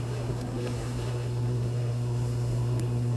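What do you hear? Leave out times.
Steady low-pitched hum of indoor room tone.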